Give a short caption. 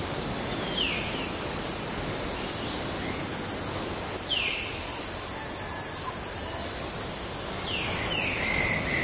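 Tropical forest ambience: a steady high-pitched insect chorus with birds calling over it in short downward-sweeping chirps.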